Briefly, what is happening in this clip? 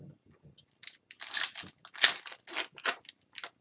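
Foil wrapper of an Upper Deck hockey card pack being torn open and crinkled by hand.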